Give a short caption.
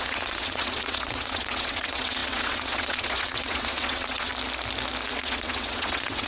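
Steady crackling hiss with many fine clicks and a faint low hum underneath.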